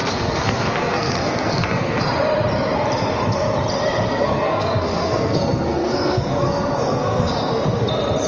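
Basketball being dribbled on a wooden hall court, with the squeak of trainers and players' and spectators' voices echoing in the large sports hall.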